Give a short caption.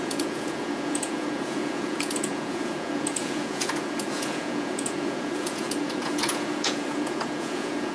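Irregular clicking of a wireless mouse and computer keyboard in use.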